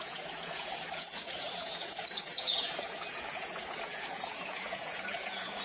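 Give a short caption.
Birds chirping in short scattered calls, some sliding downward in pitch, over a steady high insect drone.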